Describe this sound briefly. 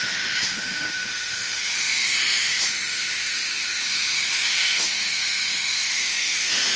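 Road-striping truck's paint spray guns hissing steadily as they lay a yellow traffic line, over the steady low hum of the truck.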